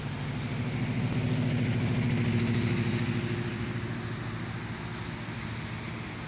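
A car drives past on the wet road: its engine and the hiss of its tyres on the wet pavement rise, are loudest about two and a half seconds in, then fade away.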